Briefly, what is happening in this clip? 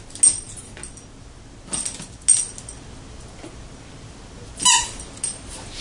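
Red rubber fish-shaped squeak toy squeaking again and again at uneven intervals as a dog bites and chews it.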